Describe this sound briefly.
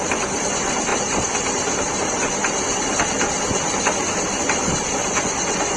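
Metal lathe running steadily while a tool cuts a thread into a shaft. A constant high whine rides over the machine noise, with scattered light ticks.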